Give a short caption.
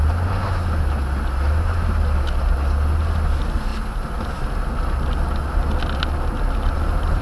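Toyota Tundra pickup driving along a dirt track, heard from inside the cab: a steady low engine and drivetrain rumble under the hiss of tyres on gravel.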